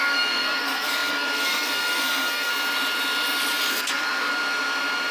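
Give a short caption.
Bandsaw running, cutting wooden pieces, with a steady whine.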